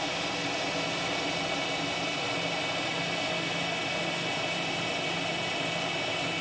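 Milling machine spindle running a small end mill through a thin aluminium plate: a steady, even whine with several held tones over a hiss.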